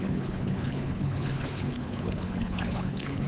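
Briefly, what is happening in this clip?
An engine drones steadily.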